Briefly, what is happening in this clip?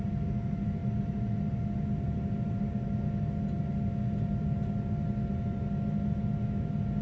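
Boeing 787-10's GE GEnx-1B turbofan engines running at climb power after takeoff, heard from inside the cabin over the wing. A loud, steady rush with a low hum and a fainter, higher steady tone.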